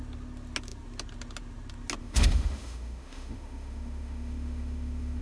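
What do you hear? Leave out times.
Car running, heard from inside the cabin as it pulls away.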